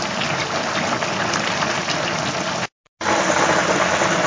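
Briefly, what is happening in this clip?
Chicken stew simmering in a skillet: a steady bubbling hiss with small pops and crackles.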